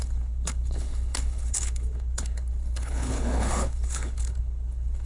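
Plastic screen bezel of an MSI GF65 Thin laptop being pried off with a plastic pry tool: its clips pop loose in a scatter of sharp clicks, with a scraping rub a little past the middle. A steady low hum runs underneath.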